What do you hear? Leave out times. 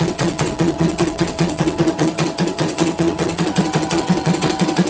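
Computerised embroidery machine stitching a design, its needle mechanism running in a rapid, steady rhythm of stitches. It is a test run after the machine was serviced for a rough, grinding rotation.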